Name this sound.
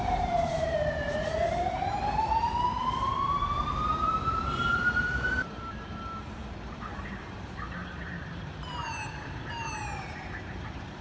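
fire engine siren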